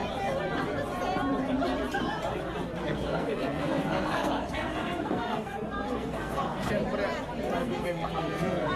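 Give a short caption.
Indistinct chatter of many people talking at once, a steady babble of overlapping voices.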